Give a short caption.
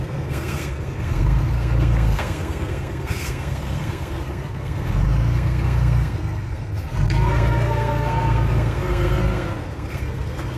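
Dump truck's diesel engine running with revs rising and falling while the raised tipper bed unloads soil.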